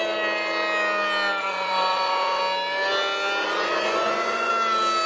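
Triton TPL180 1500 W three-blade power planer cutting across the grain of a glulam beam: a steady, loud motor whine whose pitch sags a little in the middle as the blades bite, then picks up again near the end.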